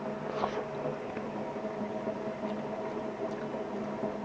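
A steady mechanical hum with a few faint soft clicks from a person chewing a bite of a steamed fish cutlet.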